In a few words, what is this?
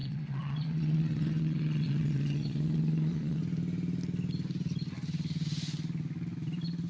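engine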